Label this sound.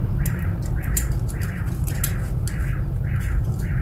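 vegetable corer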